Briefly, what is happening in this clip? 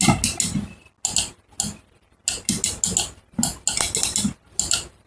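Clicking of a computer mouse and keyboard, in short irregular clusters of a few quick clicks each.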